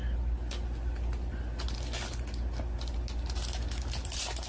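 Magic: The Gathering trading cards and their plastic sleeves being handled and flipped through: scattered light clicks and rustles, busier from about halfway in, over a low steady hum.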